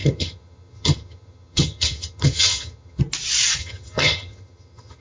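Tarot cards being handled over a wooden table: a series of sharp taps, about one a second, with two longer papery swishes in the middle.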